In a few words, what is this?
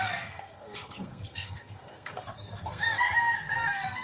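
rooster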